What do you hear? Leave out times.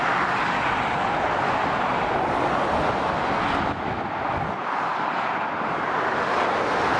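Steady road traffic noise from lorries and cars passing on a busy main road: continuous tyre and engine rumble with no breaks.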